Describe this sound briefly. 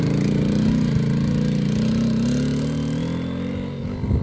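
Yamaha Champ 100 ATV's small single-cylinder four-stroke engine running under throttle.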